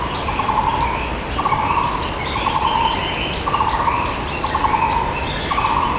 Lane 水上, Puli Township 桃米里 - Birds
Birds singing, face the woods
Zoom H2n MS+ XY